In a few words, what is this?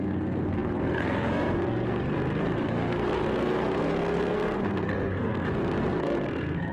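traffic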